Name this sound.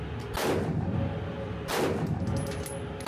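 rifle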